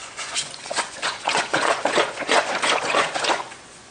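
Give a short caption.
Soft-bodied water flask being squeezed and shaken hard in a leak test of its screw-on cap: rapid crackling of the flexible plastic and sloshing water, in two bouts with a short pause between.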